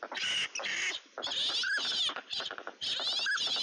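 Recorded chorus of ducks calling, pintails among them: short clear whistles mixed with rapid chattering quacks, the same phrase repeating about every two seconds.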